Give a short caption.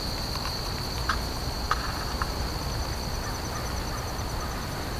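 A cricket trilling.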